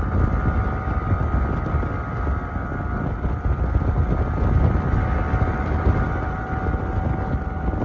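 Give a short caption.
Yamaha sport motorcycle's engine running at highway cruising speed, its note holding steady and creeping slowly higher, under heavy wind rush on the microphone.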